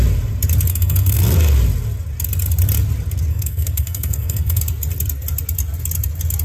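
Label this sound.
car engine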